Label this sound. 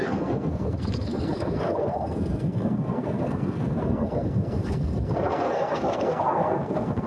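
wind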